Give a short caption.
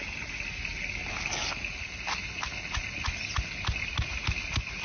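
Stone mortar and pestle pounding sliced onions, garlic and ginger.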